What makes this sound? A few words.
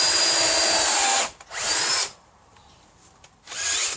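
drill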